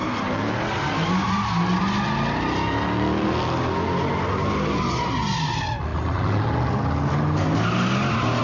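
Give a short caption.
Ford Mustang spinning donuts: the engine revs up and falls back over and over while the tyres squeal without a break.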